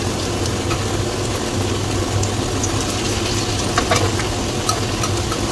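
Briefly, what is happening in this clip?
Mung bean patties sizzling faintly in shallow oil in a frying pan.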